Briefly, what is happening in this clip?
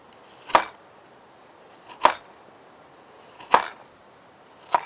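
Kitchen knife chopping a green apple into chunks on a plastic cutting board.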